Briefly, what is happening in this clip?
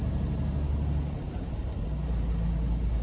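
Semi-truck diesel engine and road noise heard inside the cab while cruising on the highway: a steady low drone.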